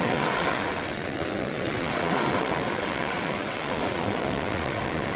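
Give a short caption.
Small sea waves breaking and washing up over a sandy shore.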